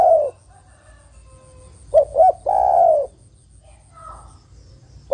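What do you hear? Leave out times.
Spotted dove cooing.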